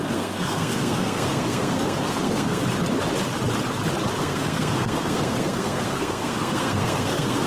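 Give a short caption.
Steady rushing outdoor noise, even throughout, with no distinct events or tones.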